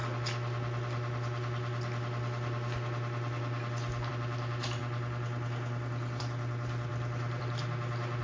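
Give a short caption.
Chewing and crunching of raw cabbage leaves, heard as scattered short crunches over a steady low hum.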